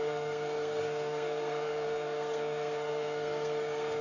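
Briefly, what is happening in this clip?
Industrial sewing machine's motor humming steadily as it runs, with a few faint clicks.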